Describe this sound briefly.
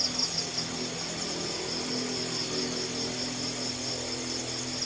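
Crickets chirping in a steady, high, pulsing trill.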